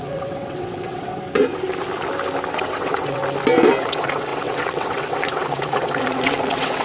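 Water boiling in a large metal cooking pot. Its metal lid clanks twice, about one and three and a half seconds in, the second clank the louder.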